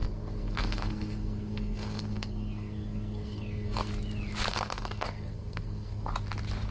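Footsteps crunching over dry leaves, sticks and debris on an overgrown forest floor, irregular and uneven. A bird repeats short downward-sliding calls in the background, over a steady low hum.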